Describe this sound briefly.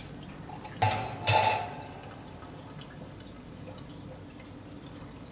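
DeLonghi Dedica espresso machine running descaling solution out through its steam wand into a stainless steel jug: a steady low hum.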